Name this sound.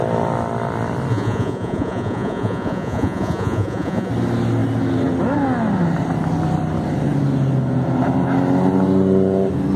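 motorcycles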